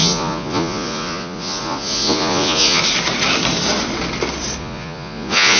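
Sheet of coated origami paper rustling and crackling under the fingers as a corner is folded in and creased flat, with one short, sharper crackle near the end that is the loudest sound.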